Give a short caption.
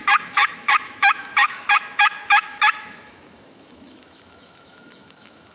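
Turkey yelping.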